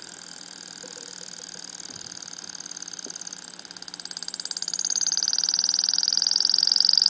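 Modified VCR head-drum motor spinning under Bedini SSG pulse drive, giving a high-pitched whine. The whine grows louder through the second half as the motor speeds up, its tones shifting in pitch.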